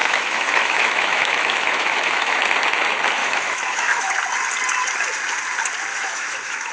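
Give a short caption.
Audience applauding, a dense steady clapping that slowly dies down.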